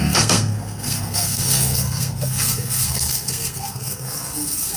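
Plastic bag wrapping rustling and crinkling as a portable karaoke speaker is lifted from its box and unwrapped, with a few light clicks and knocks of handling.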